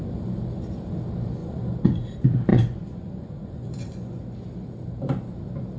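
Lumber and hand tools being handled on a hard floor: a quick cluster of three sharp wooden knocks and clatters about two seconds in, then one more knock a few seconds later as a metal speed square is set onto a board, over a low steady hum.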